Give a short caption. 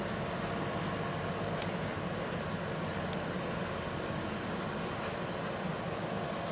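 Steady outdoor background rumble with a low hum, with a few faint sharp clicks.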